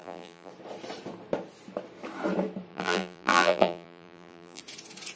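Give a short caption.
Kitchen knife cutting peeled potato into small cubes on a cutting board.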